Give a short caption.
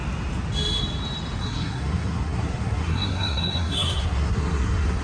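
Steady low noise of road traffic.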